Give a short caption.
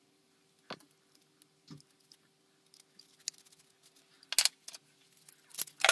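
Clinks and knocks of small metal parts being handled at a workbench: aluminium square tubing, 3D-printed plastic brackets, screws and a hex key. There are about four louder knocks among lighter scattered clicks.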